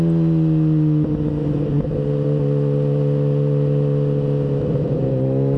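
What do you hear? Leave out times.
Kawasaki Ninja H2's supercharged inline-four engine under way.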